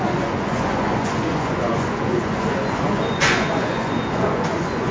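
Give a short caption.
Steady rush of airport apron noise while a Boeing 737 is pushed back by a towbarless tug.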